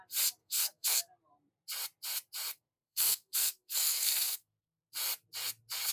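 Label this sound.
air blow gun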